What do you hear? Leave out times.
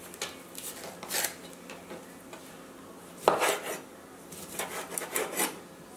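Chef's knife slicing smoked sausage on a plastic cutting board: groups of quick cutting strokes.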